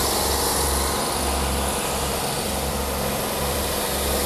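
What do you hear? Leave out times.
Tractor diesel engine running steadily under load while pulling a heavily loaded sugarcane trolley.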